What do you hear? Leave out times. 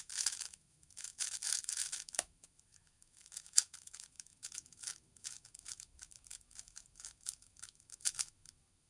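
3x3 speedcube being turned by hand.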